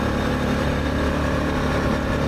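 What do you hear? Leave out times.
ATV engine running steadily at cruising speed on a paved road.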